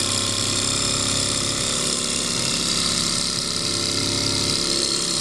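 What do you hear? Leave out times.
Small alpha-type Stirling hot-air engine running steadily, the continuous mechanical sound of its pistons, cranks and flywheel turning at speed.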